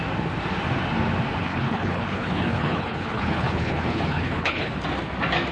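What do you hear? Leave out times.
Backhoe loader's diesel engine running steadily as the machine drives through mud.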